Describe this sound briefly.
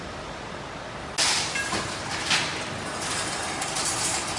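Chain link fence making machine running, weaving wire into mesh: loud metallic clattering and rattling with irregular knocks and a few brief high-pitched squeals.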